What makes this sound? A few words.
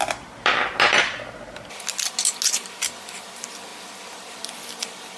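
dishes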